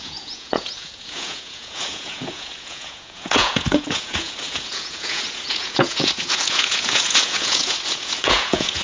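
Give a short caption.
Axe chopping wood.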